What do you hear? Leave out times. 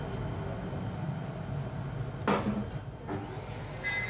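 Steady hum of crematorium machinery.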